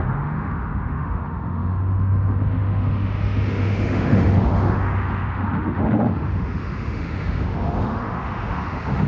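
Road traffic passing: cars going by one after another, their tyre and engine noise swelling and fading with each pass, with a few short thumps.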